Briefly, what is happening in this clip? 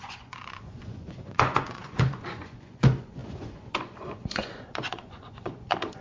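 Typing on a Keychron C2 mechanical keyboard: an irregular run of key clacks, a few strokes louder than the rest.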